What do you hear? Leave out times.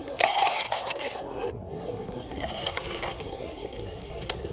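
Small electric RC drivetrain whirring steadily, with dry grass and brush scraping and rustling against it as it crawls through snowy grass.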